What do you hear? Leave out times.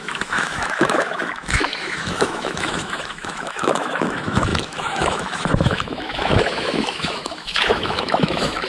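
Double-bladed kayak paddle dipping into calm lake water on alternating sides.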